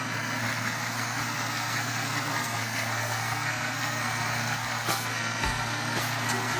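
New Holland T6080 tractor's diesel engine running at a steady pitch under load, pulling a seed drill.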